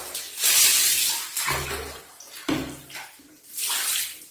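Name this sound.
pouring water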